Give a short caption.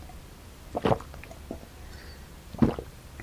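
A person drinking from a glass close to the microphone.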